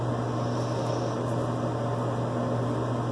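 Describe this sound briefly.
Steady low hum with an even hiss, the sound of a running fan or ventilation in a small room.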